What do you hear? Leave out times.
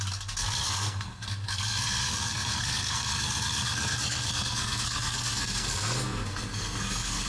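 Oldsmobile 350 V8, breathing through long-tube headers into 2.5-inch Pypes Street Pro mufflers, running just after being started.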